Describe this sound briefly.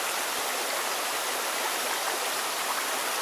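Waterfall pouring down a rock face: a steady, even rush of falling water.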